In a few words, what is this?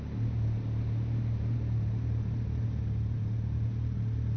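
car engine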